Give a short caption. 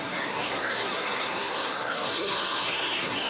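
Small songbirds chirping and singing in short, scattered phrases over a steady outdoor background noise.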